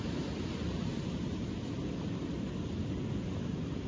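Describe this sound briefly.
Muddy river water rushing in whitewater rapids over sandstone ledges: a loud, steady, deep rush with no breaks.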